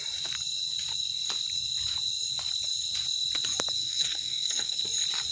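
Crickets chirping in a steady high trill, with footsteps on a dirt path about two to three a second.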